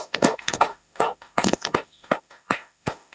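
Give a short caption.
Hands clapping hard and fast, the claps coming irregularly.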